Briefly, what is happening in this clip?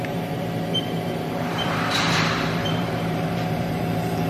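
Haas EC-500 horizontal machining center running: a steady mechanical hum made of several steady tones.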